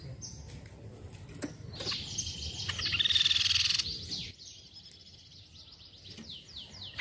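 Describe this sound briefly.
Crescent-chested babbler (tepus pipi perak) calling.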